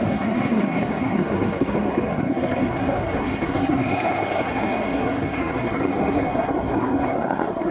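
PZL-Świdnik Mi-2 helicopter flying overhead: steady rotor and twin-turboshaft engine noise, with a thin high turbine whine running through it.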